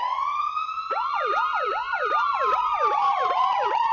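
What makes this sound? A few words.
siren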